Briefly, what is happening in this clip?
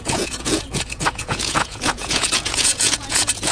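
Knife blades scraping the scales off large whole fish on a wooden chopping block: a fast, raspy run of scratching clicks.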